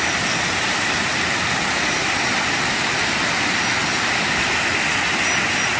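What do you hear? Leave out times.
Fast river rapids rushing steadily.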